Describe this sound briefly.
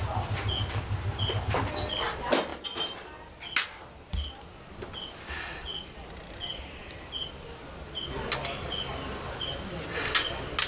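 Insects chirping.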